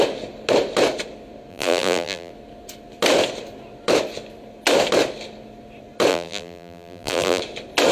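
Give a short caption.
Rifle gunfire: about fifteen single shots fired at an uneven pace, some in quick pairs, each cracking sharply with a short echo, over a faint steady hum.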